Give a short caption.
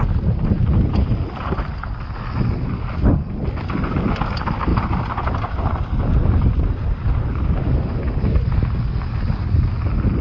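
Wind buffeting a camera microphone during a fast mountain-bike descent, with clicks and knocks of the bike and tyres rattling over rough ground.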